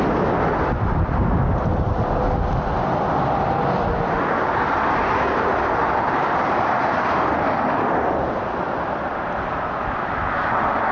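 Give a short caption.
Motorway traffic passing: lorries, vans and cars driving by with a continuous tyre-and-engine roar that swells and eases as each vehicle goes past.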